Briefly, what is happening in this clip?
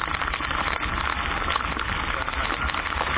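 Typhoon wind buffeting the microphone in a heavy, unbroken rumble, with driving rain pelting the camera and ship's deck in dense, sharp ticks.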